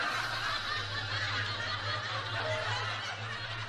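Several people laughing and snickering together over a steady low hum.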